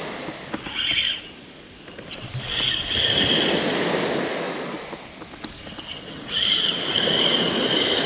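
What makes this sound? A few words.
surf and reel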